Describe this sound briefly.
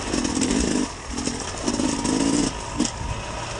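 Sherco SE 300 Factory two-stroke enduro motorcycle engine being ridden hard, revving up and dropping off again and again as the throttle is worked.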